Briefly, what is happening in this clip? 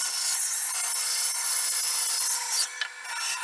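HAIS band saw cutting a block of wood.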